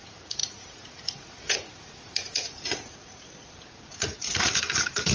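Light clicks and taps of a laptop motherboard and its plastic and metal chassis parts being handled, a few separate clicks at first, then a dense run of clicking and rattling from about three and a half seconds in.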